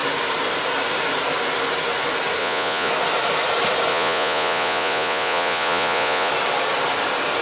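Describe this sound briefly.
Steady turbine whine and hiss of a Mil Mi-8 helicopter during start-up, heard inside the cockpit.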